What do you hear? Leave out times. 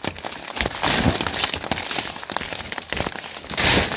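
Plastic bag crinkling and rustling as gear is packed up inside a tent, with rain falling on the tent fly.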